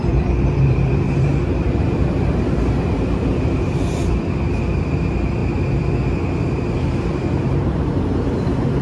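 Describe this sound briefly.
Kawasaki M8 electric multiple-unit train rolling slowly along the platform as it pulls in.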